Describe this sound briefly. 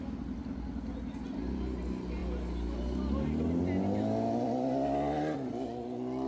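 Street traffic with a steady low engine hum and rumble.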